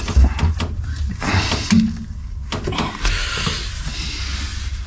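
Scattered light knocks, clicks and rustles of gloved hands working at an old Datsun 521 pickup's steering wheel, with a dull thump about half a second in.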